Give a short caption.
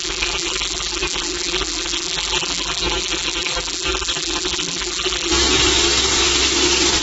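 A bathroom tap running steadily into a sink, an even hiss of water.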